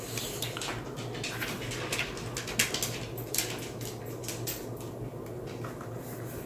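Handling noise from a white plastic Vivint Glance control panel turned over in the hands: fingers rubbing and gripping the casing in an irregular string of small scratches and clicks, over a steady low hum.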